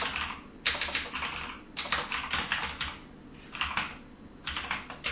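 Typing on a computer keyboard: quick runs of key clicks with short pauses between them as a shell command is entered.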